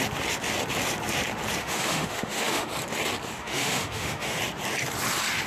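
Snow being scraped and brushed off a car roof by hand: quick, repeated rasping strokes.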